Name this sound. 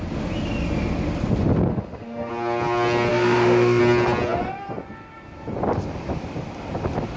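ship horn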